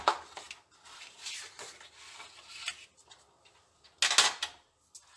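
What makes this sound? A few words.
scoring board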